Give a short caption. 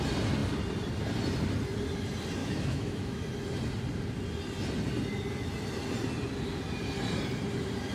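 Double-stack intermodal well cars of a freight train rolling past: a loud, steady rumble with wheels clicking over rail joints and a thin steady squeal from the wheels.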